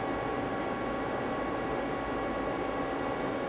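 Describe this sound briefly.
Steady whir and hum of an idling Mazak CNC lathe, with several steady tones over an even hiss. The machine is not cutting; only a simulation is running on its control.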